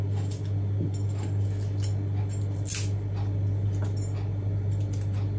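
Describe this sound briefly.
Shallots being peeled with a kitchen knife: small clicks and scrapes of the blade.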